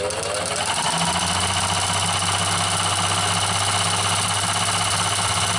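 Singer 286K electric sewing machine running, its rack-and-pinion hook drive under the bed clattering; the motor speeds up at the start, runs steadily, and slows near the end. The noisy, rough running comes from the cheaper rack-and-pinion drive that replaced the usual hook mechanism.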